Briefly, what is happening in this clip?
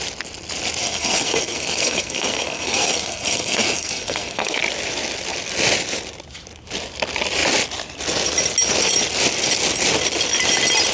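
Clear plastic parts bags crinkling and rustling as they are handled and opened.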